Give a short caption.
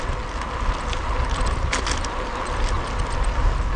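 Wind rumbling over the microphone of a camera riding along on a moving bicycle in a crosswind.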